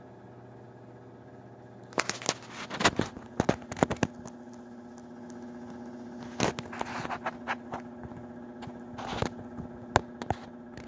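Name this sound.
exhaust fan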